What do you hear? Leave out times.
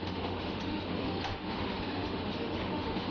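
Steady rush of sea water spraying and splashing along the side of a pole-and-line tuna fishing boat, over a constant low hum from the vessel's engine.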